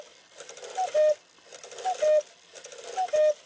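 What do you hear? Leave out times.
Hubert Herr cuckoo clock movement calling: a few clicks of the striking mechanism, a single cuckoo call.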